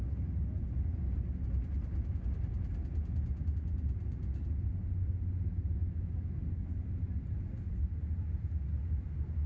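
Steady low rumble of a Boeing 787-8 airliner cabin, the engine and airflow noise heard from a window seat.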